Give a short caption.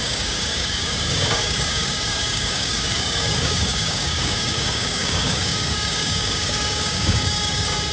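Cordless drill spinning a flexible rotary brush rod inside a dryer vent duct, scouring out lint.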